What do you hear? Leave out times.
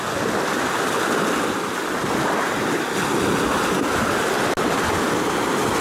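Small sea waves breaking and washing up a sandy beach.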